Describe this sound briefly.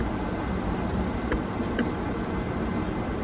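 Camera shutter clicks.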